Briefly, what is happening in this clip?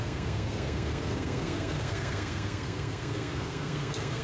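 Steady low rumble of motor traffic passing on the street, with a couple of faint clicks of a spoon against a china plate late on.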